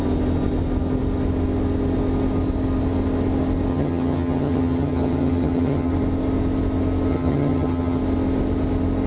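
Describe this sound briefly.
ATV engine running steadily at cruising speed.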